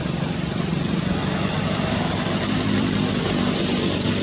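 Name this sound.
engine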